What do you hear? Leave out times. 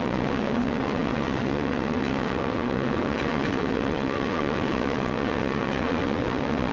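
Double-stack intermodal freight train cars rolling past close by: a loud, steady rush of steel wheels on the rails that holds the same level throughout.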